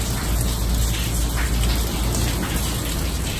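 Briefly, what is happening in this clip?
Rain falling steadily, an even hiss of drops with a few sharp knocks.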